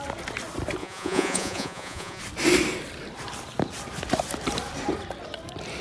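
Saint Bernard licking and mouthing a raw buffalo heart: irregular wet smacking and clicking mouth sounds, with a louder breathy puff about halfway through.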